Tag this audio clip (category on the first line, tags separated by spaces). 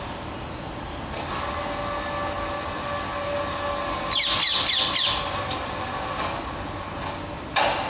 Soundscapes > Urban
istituto-svizzero Italie morning ambiance swift crane italia Roma construction birds rooftop field-recording crows parrot parakeet seagull cityscape